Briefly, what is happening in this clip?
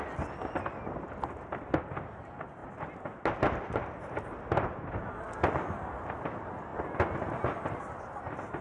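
Aerial fireworks shells bursting one after another: repeated sharp booms, each trailing off in an echo, over a steady crackle.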